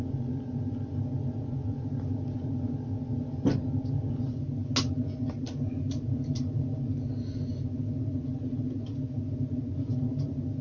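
A steady low hum, with a few light ticks and taps from card being handled and cut at the workbench.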